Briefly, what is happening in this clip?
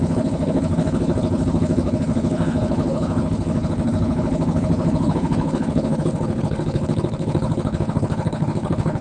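Honda CB250 motorcycle engine idling steadily.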